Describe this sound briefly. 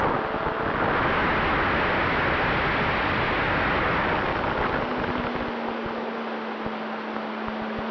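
Radio-controlled airplane in flight, heard from its onboard camera behind the spinning propeller: loud rushing wind buffets the microphone along with the steady drone of the propeller and motor.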